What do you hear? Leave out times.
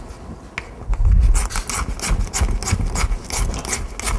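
A knife scraping a skewer to sharpen its point, in quick repeated short strokes.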